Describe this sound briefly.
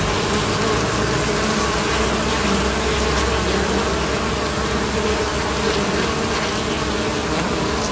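Honey bees buzzing at a hive entrance: a steady, dense hum of many bees flying in and out at once with busy foraging traffic.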